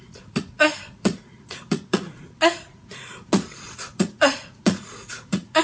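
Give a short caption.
Solo vocal beatboxing by a man.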